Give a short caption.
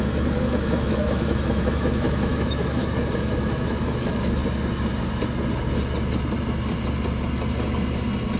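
Small crawler bulldozer's diesel engine running steadily under load as the dozer pushes a heap of wet mud.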